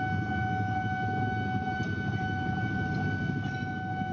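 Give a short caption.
Railway level-crossing warning alarm sounding a steady high tone without a break, over the running of a KAI CC201 diesel-electric locomotive as it approaches and passes.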